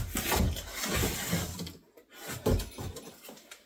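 Cardboard scraping and knocking as a smaller box is pulled out of a large cardboard shipping box, with one sharper knock about two and a half seconds in, then faint handling.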